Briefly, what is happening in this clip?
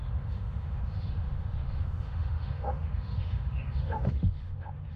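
Outdoor ambience.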